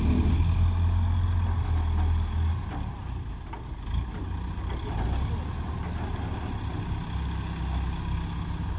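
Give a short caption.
Diesel engines of two Ace Hydra 14XW pick-and-carry cranes running, their speed rising and falling as the hydraulics lift and position a heavy load.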